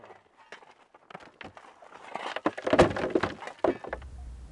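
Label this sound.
knocking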